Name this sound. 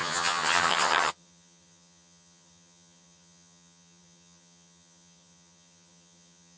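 applause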